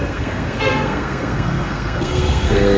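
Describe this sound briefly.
Busy street background noise with a vehicle horn sounding.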